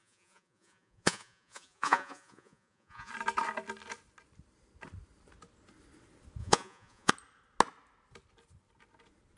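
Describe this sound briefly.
Paracord-handled War Hawk tomahawk chopping into an upright wooden post.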